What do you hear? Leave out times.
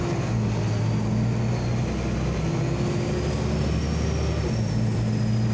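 LAZ city bus heard from inside.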